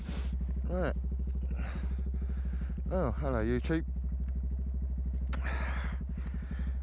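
Honda Grom motorcycle's small single-cylinder engine running steadily while the bike is ridden, heard from a helmet-mounted camera.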